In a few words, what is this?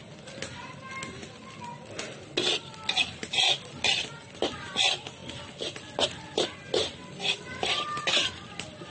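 wok and spatula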